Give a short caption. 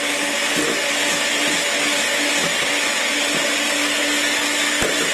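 Electric hand mixer running steadily, its beaters whisking egg whites and sugar into meringue in a stainless steel bowl: an even whir over a constant hum. The meringue is still being beaten because it is not yet holding stiff peaks.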